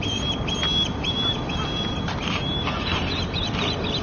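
Osprey calling: a run of short, level, high whistled notes, about three a second, turning near the end into quicker, sharper up-and-down chirps, over a steady low background rumble.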